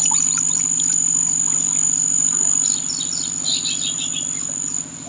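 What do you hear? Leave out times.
Outdoor evening ambience: insects keep up a steady high trill, and birds chirp now and then, with a faint low hum underneath.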